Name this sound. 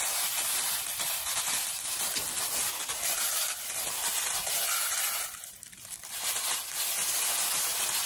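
plastic glove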